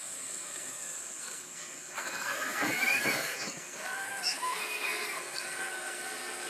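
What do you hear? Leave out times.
Electric motor and gearbox whine of an Axial SCX6 1/6-scale RC rock crawler, over a steady high hiss.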